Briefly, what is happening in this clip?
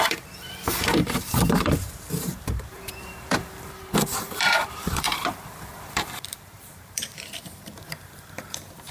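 Handling noises from work on a tailgate gas strut and its trim.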